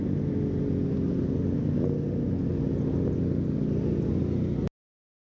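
Yamaha XJ6 motorcycle's inline-four engine running steadily at low revs in slow traffic, with a slight rise in pitch about one and a half seconds in. The sound cuts off abruptly to silence about four and a half seconds in.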